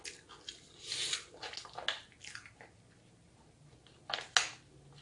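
Close-miked chewing and biting of a person eating: irregular short mouth clicks and smacks in two bouts with a pause of about a second and a half between them.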